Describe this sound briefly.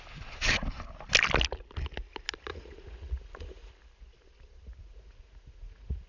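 Shallow seawater sloshing and gurgling around a camera held at and under the surface, with a muffled low rumble and several short bursts of splashing and handling noise.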